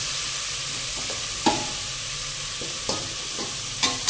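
Raw chicken bones sizzling as they fry in hot oil and spices in a metal pot. A perforated metal spoon stirs them, clicking against the pot a few times.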